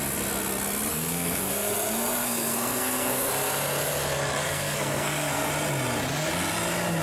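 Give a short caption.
Off-road 4x4 engine revving under load in deep mud, its pitch dropping and climbing again several times.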